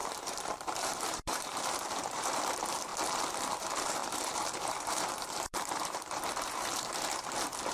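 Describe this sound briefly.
Plastic zip-top bag crinkling and rustling as braided pretzels are shaken and tumbled inside it to coat them in seasoning. It goes on without a break except for a few very short drops to silence.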